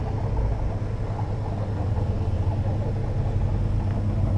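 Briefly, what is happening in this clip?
Steady low electric hum of the tub's water-filter pump, even and unchanging throughout.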